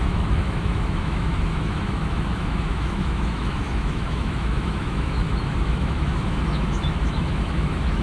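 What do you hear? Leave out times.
Twin-engine jet airliner on its landing roll.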